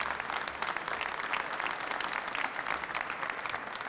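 A small group of people applauding: steady hand clapping that starts thinning out near the end.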